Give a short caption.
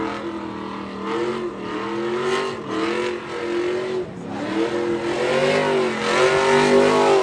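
Chevrolet Silverado pickup's engine revving hard through a tire-smoking burnout and donuts, its pitch rising and falling over and over as the rear tires spin on the pavement.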